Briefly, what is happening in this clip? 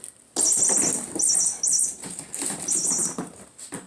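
Chihuahua puppies playing and barking: short, sharp barks now and then.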